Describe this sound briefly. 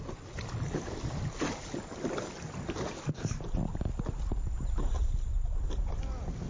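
River current rushing around a stand-up paddle board, with wind rumbling on the action camera's microphone and a few sharp knocks and splashes of the paddle.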